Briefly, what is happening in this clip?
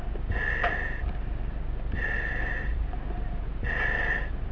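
A firefighter breathing steadily through a breathing-apparatus mask.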